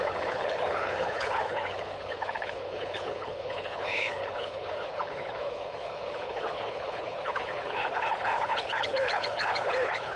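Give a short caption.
A group of meerkats chattering and chirping with many short overlapping calls.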